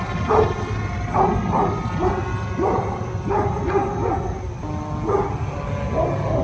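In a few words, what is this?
dog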